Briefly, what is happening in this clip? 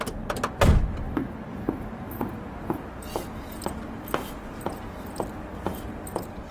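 Rustling and clicks of a bag being handled.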